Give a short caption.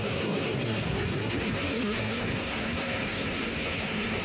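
Homemade brushless table fan switched on and running at speed: a loud, steady rush of air with a low hum.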